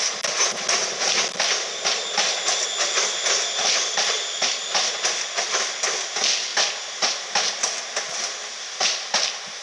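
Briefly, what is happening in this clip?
Class 350 electric multiple unit's wheels clicking over rail joints as it rolls slowly along the platform.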